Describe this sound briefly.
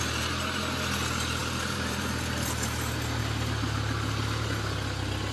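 Engine of a small tracked rice-hauling cart running steadily as it carries a full load of rice sacks.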